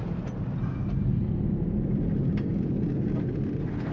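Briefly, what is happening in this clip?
Freight train wagons rolling along the rails.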